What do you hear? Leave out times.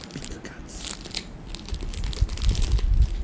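Plastic snack wrapper crinkling and crackling as it is handled and opened.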